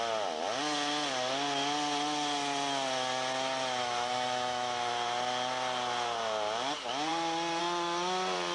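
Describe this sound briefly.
Small engine of the cable winch hauling the main lines, running hard with its pitch bogging down several times under the pull and recovering.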